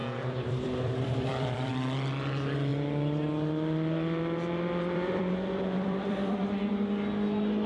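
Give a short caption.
Historic sports-racing car engines at full throttle.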